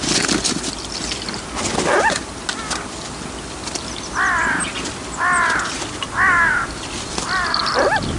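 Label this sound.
crow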